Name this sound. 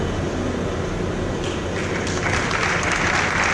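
applause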